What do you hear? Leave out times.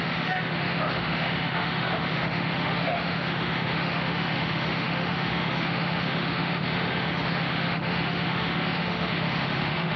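Dune buggy engine running steadily at idle, a constant low hum that the demonstrators say is running on hydrogen gas from a water fuel cell.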